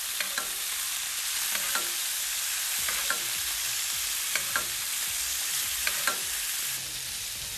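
Snook fillets sizzling in hot avocado oil and melted butter in a large cast iron skillet while being basted. A utensil clicks against the pan a few times. The sizzle eases somewhat about six and a half seconds in.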